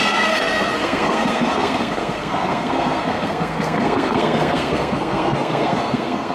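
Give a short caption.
Freight train container flat wagons rolling past at speed: a steady rumble of steel wheels on rail with occasional clicks over the rail joints.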